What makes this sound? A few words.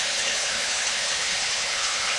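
RC car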